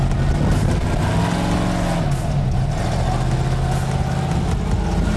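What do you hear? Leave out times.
Engine of a lifted off-road 4x4 revving up and down under throttle while crawling up a rock ledge.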